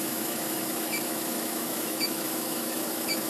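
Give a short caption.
Induction heater running while a 3/4-inch mild steel bar heats to forging temperature in its copper coil.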